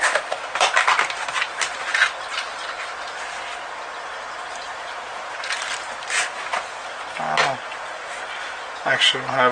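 A few light clicks and rustles from small items being handled on a workbench, then a quiet stretch. About two-thirds of the way through comes one sharp click and a brief vocal sound, and speech starts near the end.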